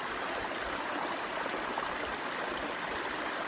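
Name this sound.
stream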